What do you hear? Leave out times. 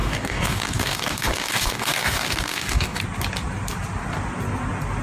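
Plastic packaging crinkling and tearing as a bath ball is unwrapped by hand.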